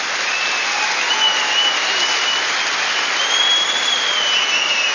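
Large outdoor audience applauding, with a long, wavering high whistle running over the clapping for most of it.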